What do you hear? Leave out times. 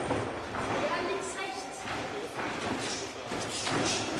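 Boxing-glove punches and kicks landing on gloves and bodies during sparring, a series of irregular thuds.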